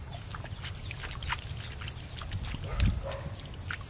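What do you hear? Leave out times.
Water splashing and sloshing in a flooded rice paddy as a person wades and plants rice seedlings into the mud.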